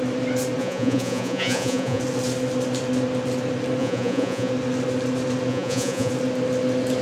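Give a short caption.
Kittens moving about on a table.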